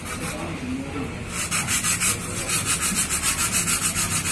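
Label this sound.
rubbing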